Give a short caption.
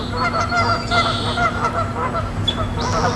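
Canada geese honking in a continuous, rapid chorus of short calls.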